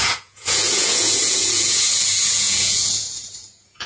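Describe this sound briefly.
A person breathing out heavily and audibly: recovery breaths after releasing an isometric hip contraction.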